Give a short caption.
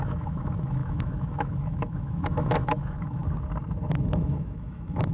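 Strong wind buffeting the microphone of a camera on a Laser dinghy sailing in gusty, choppy water.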